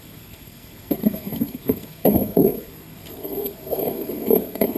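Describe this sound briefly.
Litter-pickup gear being handled.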